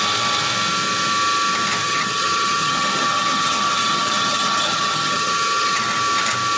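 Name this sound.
CNC mill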